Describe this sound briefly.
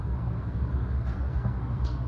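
A steady low hum.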